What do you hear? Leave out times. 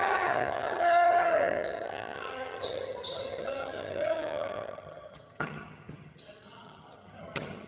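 A basketball bouncing on a hardwood gym floor.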